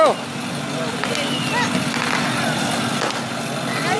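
A steady low engine hum from motor traffic, with a motorcycle close by. A few sharp clicks come through it, and children's voices chirp faintly.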